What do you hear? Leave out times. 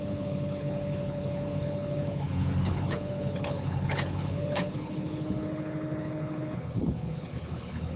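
JCB 3CX backhoe loader's diesel engine running as the backhoe digs a trench in sandy soil. The engine's pitch and load step up and down as the arm works, with occasional sharp knocks.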